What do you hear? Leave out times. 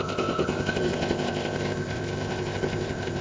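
Brother Innovis NV880E embroidery machine stitching out a design, a rapid, even needle clatter.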